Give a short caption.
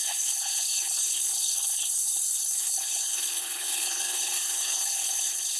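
Hunter No. 5 cupped carbide tool shear-scraping end grain inside a spinning wooden box on a lathe: a steady high hiss of cutting over the lathe's running whine, a light finishing cut to clean up tear-out.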